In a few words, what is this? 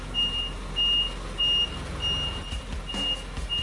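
reversing alarm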